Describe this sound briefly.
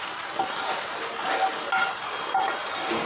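A spatula scraping fried egg and onion out of one pan into a pan of noodles, with light ringing clinks of metal on the pan rim.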